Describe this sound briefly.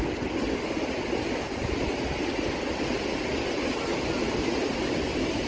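Ocean surf breaking and washing up a sandy beach, a steady rush of noise, with wind rumbling on the microphone.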